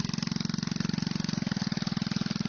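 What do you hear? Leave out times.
Small stripped-down motorbike's single-cylinder engine running steadily under load as it tows a plough through dry field soil.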